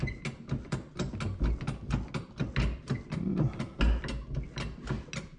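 Hydraulic shop press being worked, its jack clicking rapidly and fairly evenly as the ram lowers onto a new pinion bearing to press it onto the differential pinion gear, with a few low thumps.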